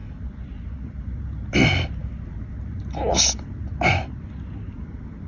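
Short wet plops and squelches as a baited eel hook is worked in a small water-filled mud hole, four quick splashy bursts at uneven intervals, each dropping in pitch.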